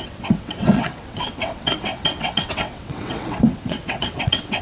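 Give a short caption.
Light, irregular metallic clicking and ticking from the wastegate arm of a stock Audi 2.9 TFSI turbocharger as it is wiggled up and down by hand. The clicks come from play in the loose wastegate stem, which is not a good thing and makes these turbos rattle when bolted to the car.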